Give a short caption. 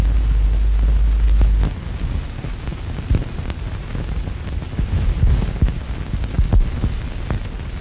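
Noise from an old film soundtrack.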